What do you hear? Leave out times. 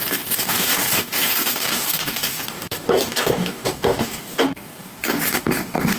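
Plastic-wrapped packs of tissues and wet wipes crinkling and rustling as they are handled and stacked, among taps, clicks and scrapes of household items.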